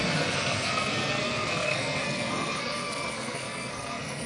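Rear-loader garbage truck driving past. Its engine note falls in pitch right at the start, then settles into a steady rumble and road noise that slowly gets quieter.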